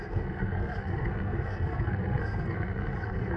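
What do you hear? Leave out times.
Steady wind and road rumble on the microphone of a Sony HDR-AS15 action camera mounted on a moving bicycle, with a few clicks.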